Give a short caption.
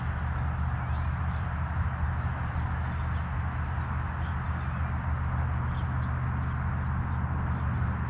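A boat motor running with a steady low hum, and faint irregular ticks and splashes over it.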